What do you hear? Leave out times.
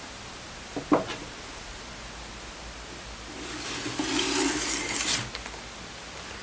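A kamishibai picture card sliding out of its wooden stage frame.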